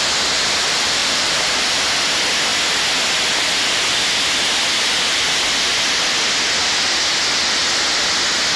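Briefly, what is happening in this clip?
Steady rushing of a mountain stream through a rocky gorge, even and unbroken.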